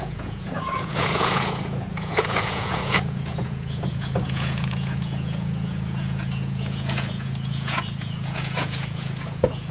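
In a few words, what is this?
bucket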